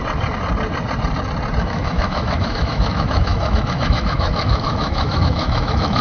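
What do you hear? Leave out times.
A boat's outboard motor idling at low speed, a steady low engine rumble.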